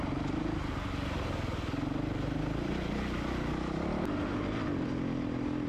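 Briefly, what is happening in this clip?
Single-cylinder four-stroke dual-sport motorcycle running under way on a trail ride, loud and continuous, its engine pitch rising and falling as the throttle opens and closes through the gears.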